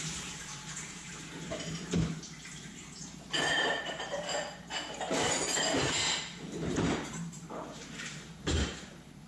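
Metal kitchen utensils clinking and knocking as someone rummages in the kitchen: a string of separate knocks and clinks, some with a short metallic ring, the busiest stretch near the middle.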